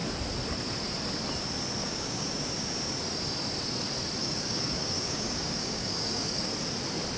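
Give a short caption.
Insects chirring in one steady, high-pitched drone that wavers slightly in pitch, over a faint even hiss.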